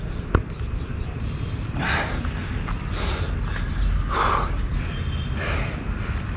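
A person breathing hard after exertion, with a heavy exhale about every second, over a steady low rumble.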